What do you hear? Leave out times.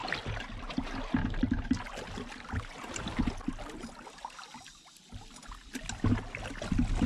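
River water lapping and gurgling against the pontoons of a drifting fishing pontoon boat, with scattered knocks and clicks from handling the fly rod and reel.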